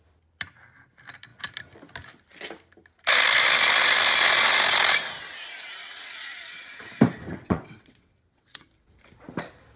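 Valve seat grinder's driver running a stone on a cast-iron engine head's valve seat for about two seconds, then switched off and spinning down. A few knocks follow as the tool is handled.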